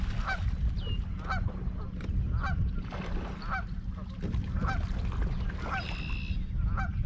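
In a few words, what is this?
goose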